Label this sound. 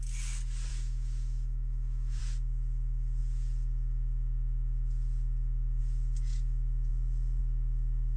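hum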